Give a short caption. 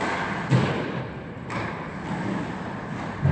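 Ice hockey play on the rink: four sudden knocks and thuds over a steady scrape of skates on the ice.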